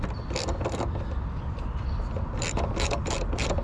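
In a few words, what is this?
ratchet wrench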